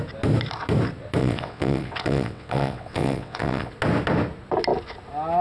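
Hammer blows on wooden column formwork, a steady series of about two sharp knocks a second that stops about four and a half seconds in.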